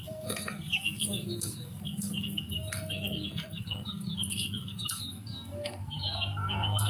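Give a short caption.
Chickens clucking with repeated high chirping, alongside scattered light clicks and mouth sounds of someone eating.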